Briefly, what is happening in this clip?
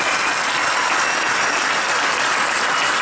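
A large outdoor crowd applauding steadily for a long stretch, with a few faint shouts mixed in.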